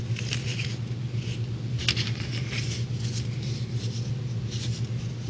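Paper sticker strip rustling and crinkling as fingers handle and roll it, in irregular soft crackles with a sharper one about two seconds in, over a steady low hum.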